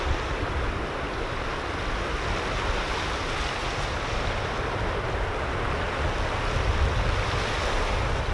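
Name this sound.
sea waves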